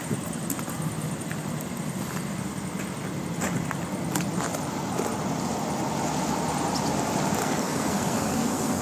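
Footsteps crunching on gravel, a few irregular steps, over a low steady rumble.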